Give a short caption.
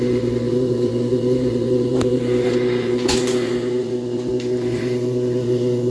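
WeCreat Vision 20W laser engraver running just after power-on: a steady motor hum of several even tones while its lift raises the laser up.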